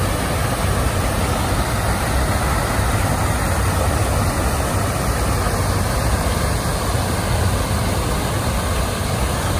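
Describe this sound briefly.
Water cascading steadily over an artificial rock waterfall, a continuous rushing splash.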